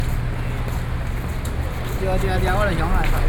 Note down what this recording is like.
walking in the Street, Environmental sounds, Traffic Sound, Walking through a variety of different kinds of shops, Binaural recordings, Zoom H4n+ Soundman OKM II